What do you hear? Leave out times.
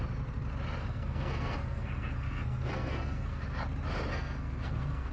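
Honda Africa Twin's parallel-twin engine running at low, steady revs on a muddy, rutted dirt track.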